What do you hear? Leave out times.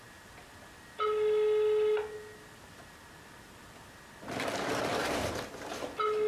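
Telephone ringback tone on a German line.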